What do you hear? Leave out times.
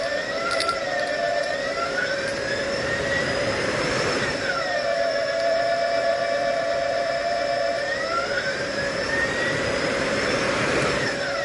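Brushless hydrogenerator run as a motor by a high-voltage BLDC controller, spinning a Ford F-150 alternator, with a steady electrical whine made of several tones.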